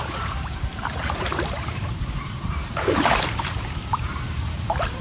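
Water splashing and sloshing as someone wades through shallow floodwater: several short splashes, the loudest about three seconds in, over a steady low rumble.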